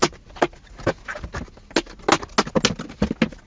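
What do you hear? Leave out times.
Sharp plastic clicks, snaps and light clatter of a BMW E46 ZKW bi-xenon headlight housing being taken apart by hand, as clips and the bulb's connector are worked loose. The clicks come irregularly.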